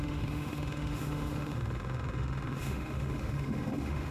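A small electric motor humming steadily, with a brief low bump near the end.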